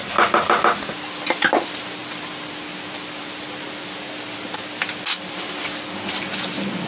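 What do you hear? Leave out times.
Snap-off utility knife and vinyl sticker film being handled on a cutting mat while the film is trimmed.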